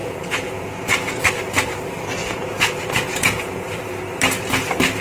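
A freshly cooked parotta crushed and pressed between the hands, its crisp flaky layers crackling in about a dozen short, irregular rustles and taps.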